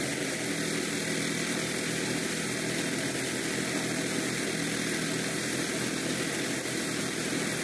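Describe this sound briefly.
Small single-cylinder engine running steadily, driving a portable rice thresher as bundles of rice stalks are fed into its spinning drum.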